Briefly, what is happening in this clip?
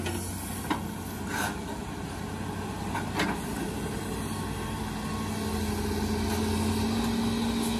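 Hitachi Zaxis 210 excavator's diesel engine running under load, its steady hum shifting in pitch as the hydraulics work the boom and bucket.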